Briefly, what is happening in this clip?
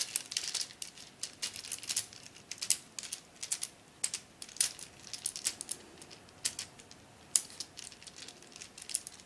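Tower of Babel sliding-ball puzzle being scrambled by hand.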